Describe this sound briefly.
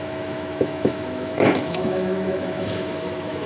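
Battery spot welder firing through two handheld pens.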